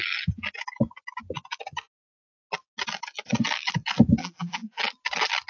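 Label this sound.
computer keyboard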